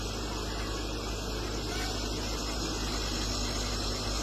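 Baoding wheeled excavator's diesel engine running with a steady, deep drone while the machine digs into dirt.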